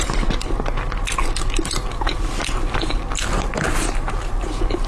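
Mouth sounds of a person biting and chewing a very soft purple-rice bread filled with taro paste: a steady run of short, sharp wet clicks and smacks.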